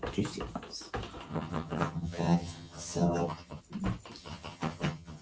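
Wooden stir sticks clicking and tapping quickly and irregularly against the sides of plastic cups as acrylic pouring paint is stirred.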